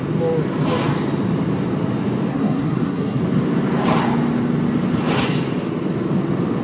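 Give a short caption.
Steady engine and tyre noise heard inside a moving car's cabin.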